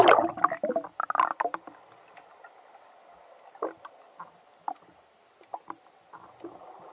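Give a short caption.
Water heard through an underwater camera.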